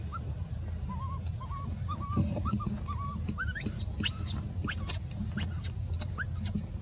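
Baby macaque crying: a run of short, wavering whimpers, then from about halfway a string of high, steeply rising squeals.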